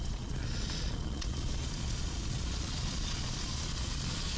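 Truck's diesel engine idling with a steady low rumble, under an even hiss of food frying in a pan, with one faint click about one and a half seconds in.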